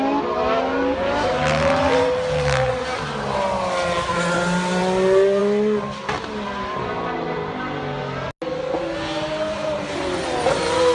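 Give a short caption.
2017 Formula 1 cars' turbocharged 1.6-litre V6 hybrid engines running on track, their pitch rising and falling over and over as the cars accelerate, change gear and slow for corners.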